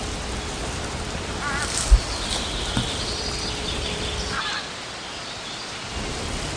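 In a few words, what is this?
birds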